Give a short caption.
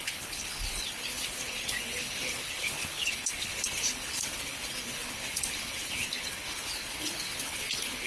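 Light rain pattering and dripping onto a waterlogged yard.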